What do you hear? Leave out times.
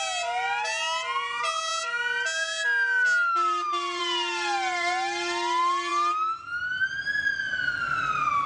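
Scania P410 fire engine's siren cycling through its modes.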